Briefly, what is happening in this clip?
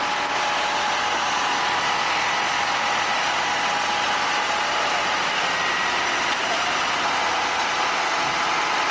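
Vacuum excavator's engine and suction blower running steadily, pulling air and soil up through the digging hose from a pothole.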